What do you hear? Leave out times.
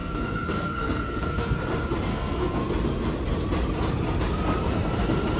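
New York City Subway A train running past on elevated tracks, with a steady rumble and wheel clatter.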